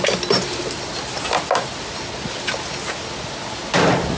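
A few short knocks and clunks of metal parts being handled as an outboard's intake manifold is worked loose, the loudest clunk about four seconds in.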